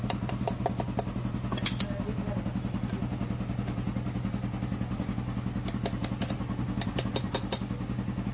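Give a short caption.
An engine running steadily at idle, a low, evenly pulsing hum.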